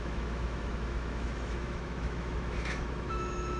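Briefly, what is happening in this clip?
Heavy steel quick-attach plate on a skid-steer snow blade being shifted and worked on, giving a run of sharp metal clanks and knocks, some ringing briefly.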